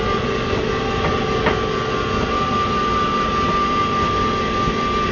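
Electric can opener running steadily as it cuts around a can, an even motor hum with a few faint clicks from the turning can; the motor cuts off near the end.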